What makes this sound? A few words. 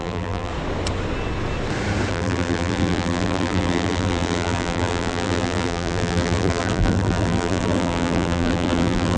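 kayak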